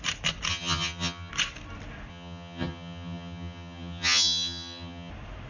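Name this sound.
clicks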